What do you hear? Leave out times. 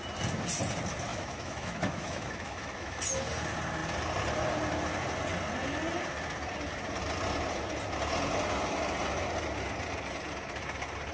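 Diesel engines of a dump truck and a wheel loader running steadily under load while the truck's bed is tipped and its front end lifts off the ground.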